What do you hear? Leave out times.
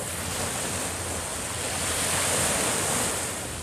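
Small Mediterranean waves breaking and washing up a sandy beach.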